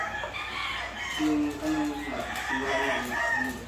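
Gamecocks crowing.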